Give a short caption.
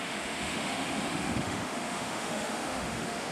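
Sea waves breaking and washing on a pebble shore, a steady rushing surf with wind buffeting the microphone.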